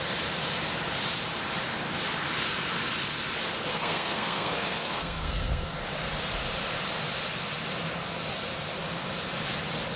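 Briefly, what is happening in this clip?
Marine One, a Sikorsky VH-3 Sea King helicopter, running on the ground: a steady high turbine whine over a broad rushing roar from its twin turboshaft engines and turning rotors.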